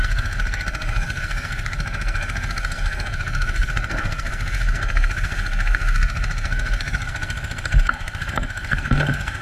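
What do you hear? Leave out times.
Long-tail boat engine running steadily at speed, a continuous drone.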